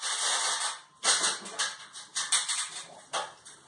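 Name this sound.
punching bag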